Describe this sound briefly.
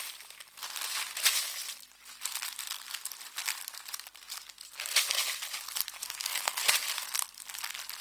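Dry rustling and crackling in irregular bursts as hands sift and sort dried spices spread on a mat.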